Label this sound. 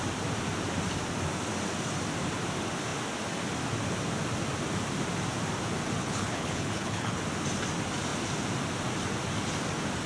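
river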